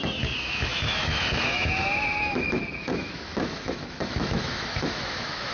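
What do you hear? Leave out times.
Fireworks display: many sharp bangs and crackling bursts in quick succession, with several whistling shells whose whistles fall in pitch.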